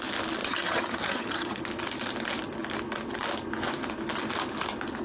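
Chip bag crinkling as it is pulled open and handled: a dense run of sharp crackles that thins out over the last few seconds.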